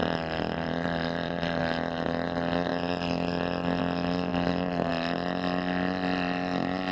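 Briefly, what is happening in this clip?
Petrol engine of a 120cc-size radio-controlled Yak 54 aerobatic plane running in flight.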